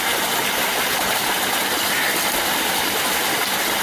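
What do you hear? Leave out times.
Water gushing steadily from a well outlet into a concrete channel, with water sloshing in an aluminium basin as meat is washed and the washing water poured out, over a steady low hum.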